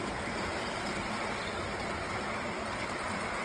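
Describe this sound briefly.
HO scale model train running on the track: a steady rolling hiss and rumble of the wheels and motor, growing slightly louder.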